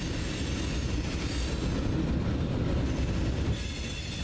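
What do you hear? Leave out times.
Freight train rolling past at close range.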